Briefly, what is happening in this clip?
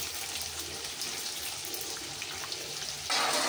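Eggplant pieces frying in oil in a pan, a steady sizzle.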